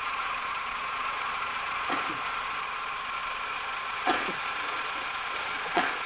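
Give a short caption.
Steady machinery hum with a constant whine, broken by a few short sharp knocks.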